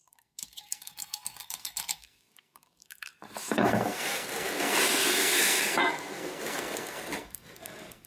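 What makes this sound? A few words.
whisk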